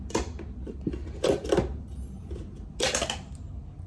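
Sharp knocks and clicks of small kitchen things being handled and set down: one about half a second in, a close pair around a second and a half, and the loudest clatter about three seconds in.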